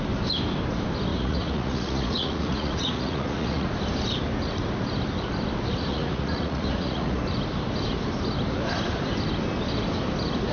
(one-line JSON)
{"title": "Unnamed Road, New York, NY, USA - Saturday afternoon at Central Park", "date": "2019-07-06 15:30:00", "description": "Central Park, bird sounds and traffic.", "latitude": "40.78", "longitude": "-73.97", "altitude": "34", "timezone": "America/New_York"}